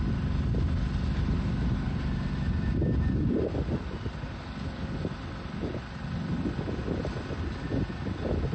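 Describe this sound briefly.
Tracked demolition excavator's diesel engine running.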